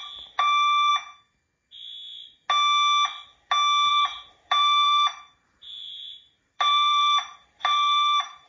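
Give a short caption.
System Sensor fire alarm speakers sounding the temporal-three evacuation tone.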